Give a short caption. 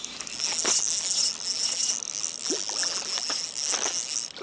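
Steady high-pitched insect buzzing, with a few faint sharp clicks scattered through it.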